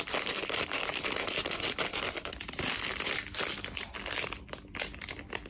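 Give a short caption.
Plastic candy bag crinkling in the hands and being torn open.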